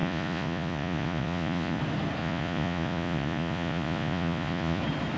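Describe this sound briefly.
Fire apparatus diesel engine running steadily at close range, a constant low hum under a broad, even rush of noise.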